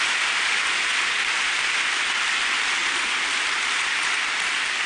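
Large crowd applauding steadily, easing off slightly near the end.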